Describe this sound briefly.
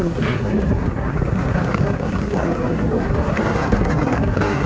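Wind buffeting the microphone of a phone carried on a moving vehicle, with steady road and engine noise underneath.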